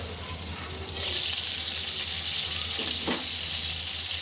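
Chicken pieces sizzling in hot mustard oil on high heat, the juices from the meat bubbling in the pan. The sizzle jumps much louder about a second in as the glass lid comes off, and there is a light knock a couple of seconds later.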